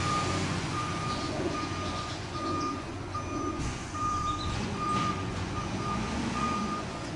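Vehicle reversing alarm beeping at one steady pitch, a little more than once a second, over the low steady rumble of an engine.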